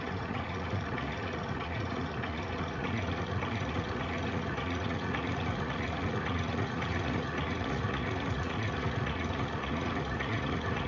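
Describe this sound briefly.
Homemade coil-winding machine driven by a brushless motor, running steadily at slow speed as it winds copper magnet wire. It makes a steady mechanical whir.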